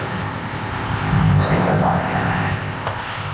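Steady low engine hum of road traffic, a little louder for about a second midway, with faint voices.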